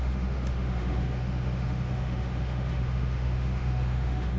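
Kobelco track hoe's diesel engine running steadily with an even low hum, holding one speed with no revving.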